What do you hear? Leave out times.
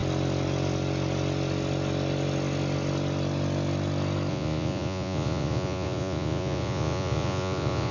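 Motorcycle engine of a tricycle running steadily at road speed, heard from inside the sidecar over wind and road noise.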